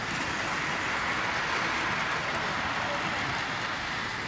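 Electric model train rolling along its metal track, a steady rushing whir that swells as the train passes closest, about two seconds in, then eases. The murmur of a crowd runs underneath.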